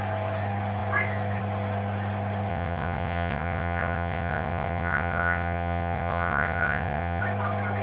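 Washing machine running, a steady low motor hum.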